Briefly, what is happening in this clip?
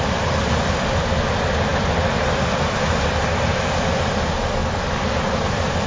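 Claas Lexion 770 TT combine harvester running under load while cutting and threshing rapeseed: a steady engine and machinery drone with a thin high whine that drifts slightly lower.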